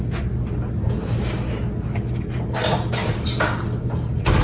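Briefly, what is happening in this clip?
Small knocks and rustles from a dog shifting against a sliding glass door.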